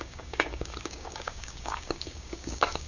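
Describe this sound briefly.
Close-miked mouth sounds of eating soft ice cream and sherbet off a plastic spoon: scattered wet smacks and lip clicks, with now and then a light scrape of the spoon in the cup.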